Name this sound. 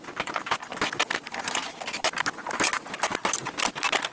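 keycaps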